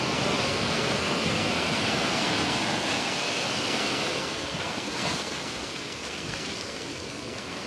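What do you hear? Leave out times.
Large ocean waves breaking on the shore: a continuous rush of surf that swells and ebbs.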